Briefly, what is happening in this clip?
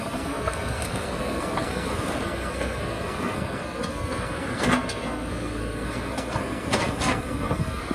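Caterpillar 312D L excavator's diesel engine running steadily while the boom and bucket are worked on the hydraulics.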